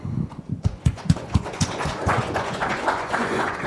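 An audience clapping in welcome: scattered claps at first that fill in to steady applause.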